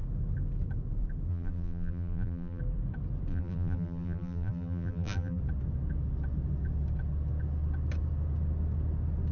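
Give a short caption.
A car driving: steady tyre and engine rumble.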